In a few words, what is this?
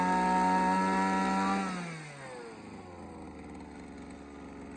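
brush cutter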